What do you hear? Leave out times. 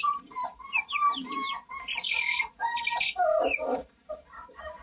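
Young chicks peeping: many short, high, falling peeps in irregular flurries, with a few brief lulls.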